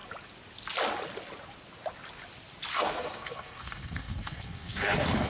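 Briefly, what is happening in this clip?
A wet cast net being hauled out of a river into a small boat.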